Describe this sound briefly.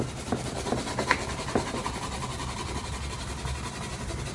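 Wax crayon rubbing back and forth on paper as a drawing is coloured in: a faint, steady scratching.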